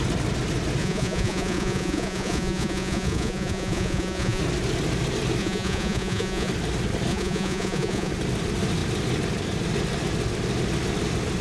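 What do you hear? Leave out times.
Boeing B-17's four Wright R-1820 Cyclone nine-cylinder radial engines idling together on the ground after start-up, a loud, steady running sound with no change in speed.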